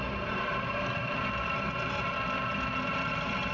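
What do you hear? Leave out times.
Mud-modified lawn tractor's small petrol engine running steadily as the tractor drives through mud, heard close up from a rear-mounted camera.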